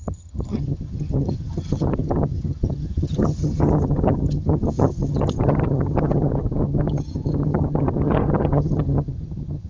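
Goats bleating, over wind buffeting the microphone.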